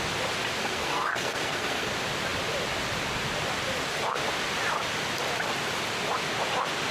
Ptasi Raj, Gdańsk, Poland - Grobla żaby / frogs
Grobla żaby / frogs rec. Rafał Kołacki